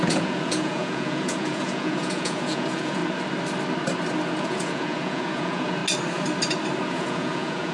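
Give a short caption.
Steady fan hum, with a few light clicks and taps from plastic culture vessels and metal forceps being handled.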